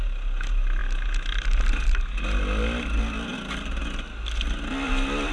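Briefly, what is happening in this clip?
KTM 300 two-stroke enduro motorcycle engine heard from on board, revving up and falling back again and again as the throttle is worked, with quieter off-throttle stretches. Several sharp knocks from the bike hitting bumps stand out above the engine.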